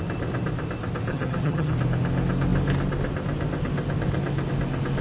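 Fiat Brava's 1.6 16-valve four-cylinder engine running steadily while driving, heard from inside the cabin as a low drone, with a fast, even ticking over it.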